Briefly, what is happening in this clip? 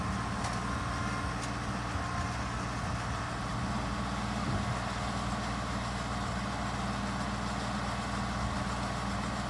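Compact tractor engine running steadily while it pulls a mini round baler baling hay, the baler's steady whine mixed in with the engine hum.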